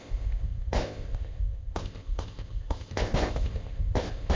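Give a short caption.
96-shot compound firework cake firing its shots in a continuous sequence.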